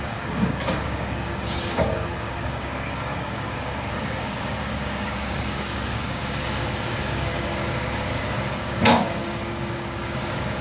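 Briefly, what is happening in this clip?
Heavy diesel engines running: a Komatsu PC160 hydraulic excavator working and a dump truck.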